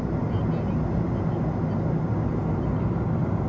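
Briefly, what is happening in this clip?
Steady low rumble of background noise with indistinct voices mixed in.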